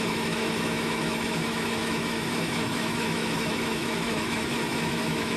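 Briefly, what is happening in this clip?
Countertop blender running at full speed, churning milk, banana and yogurt.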